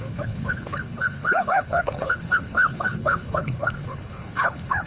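Many short, arching cries from several small animals, overlapping and repeating several times a second.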